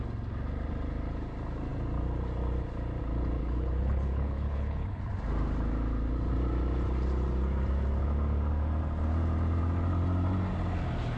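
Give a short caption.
Yamaha Serow trail bike's single-cylinder four-stroke engine running under way, recorded from on board, its note rising and falling with the throttle.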